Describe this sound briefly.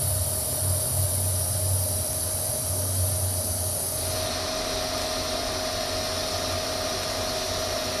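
DC TIG welding arc hissing steadily from an Everlast PowerTIG 210EXT set to about 110 amps, joining carbon steel square tube to galvanized sheet metal.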